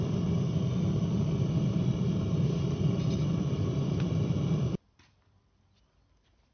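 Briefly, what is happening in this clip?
Gas burner of a scrap-metal melting furnace running with a steady, loud rushing noise.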